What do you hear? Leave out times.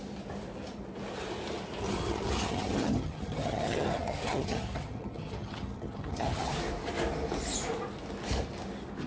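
Unpacking a flat-packed metal storage cabinet: a large cardboard box and its panels are handled, giving irregular knocks, thumps, scrapes and cardboard rustling.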